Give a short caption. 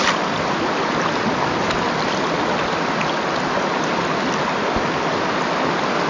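Small mountain trout stream running in a steady rush of water.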